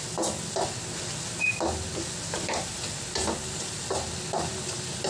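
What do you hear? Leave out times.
Pork pieces sizzling in soy sauce in a wok while a wooden spatula stirs them, knocking and scraping against the pan in irregular clusters of clicks over a steady sizzle. The meat is being stirred until it absorbs the soy sauce.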